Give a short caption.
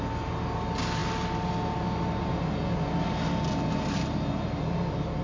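Tractor engine running steadily.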